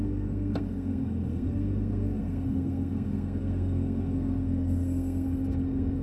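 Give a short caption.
Wheeled excavator's diesel engine running steadily under hydraulic load while the bucket digs a trench.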